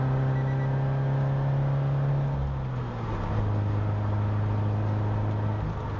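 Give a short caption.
2013 Scion FR-S 2.0-litre flat-four boxer engine droning through an SRT headerback exhaust, heard inside the closed cabin at highway speed with road noise underneath. The drone slowly falls in pitch as the revs drop.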